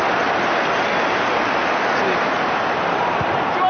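Large football stadium crowd cheering and clapping to celebrate a goal: a steady, even wash of noise with no single voice standing out.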